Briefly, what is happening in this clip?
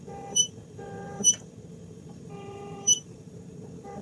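Ricoma EM1010 multi-needle embroidery machine jogging its hoop frame in short moves to line up the design.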